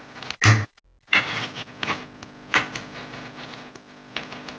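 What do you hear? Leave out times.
Wire potato masher working boiled potatoes in a stainless steel pot, its metal knocking and clinking against the pot now and then, about a dozen sharp irregular clicks, over a faint steady hum.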